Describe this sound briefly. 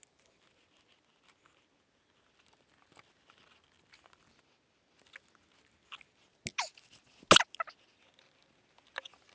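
Scattered clicks, knocks and light rattles of hand work on motorcycle parts and tools.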